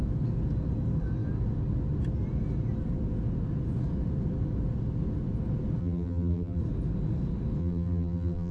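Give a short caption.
Steady low rumble of a Boeing 737 MAX 8 airliner cabin in flight: noise from the CFM LEAP-1B turbofan engines and the air rushing past, with a faint steady tone above it.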